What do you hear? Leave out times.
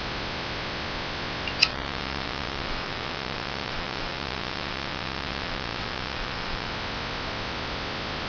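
Steady hiss of webcam microphone noise.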